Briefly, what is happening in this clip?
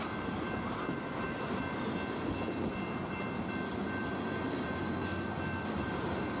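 Freight train cars rolling past at speed: a steady, loud rumble of steel wheels on rail, with the wheels clicking over the rail joints. A steady high tone runs underneath.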